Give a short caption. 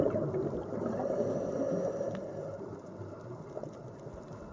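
Underwater water noise.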